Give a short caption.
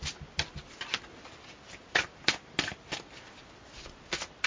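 A deck of tarot cards being shuffled by hand.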